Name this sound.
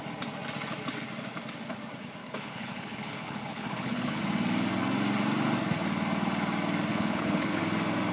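golf cart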